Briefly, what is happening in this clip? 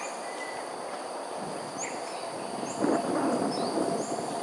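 Outdoor ambience.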